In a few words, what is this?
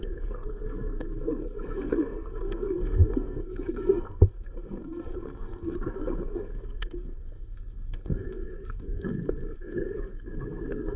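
water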